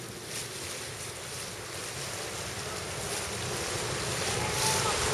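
Wind buffeting the microphone over the wash of choppy water along a yacht's hull, growing louder toward the end.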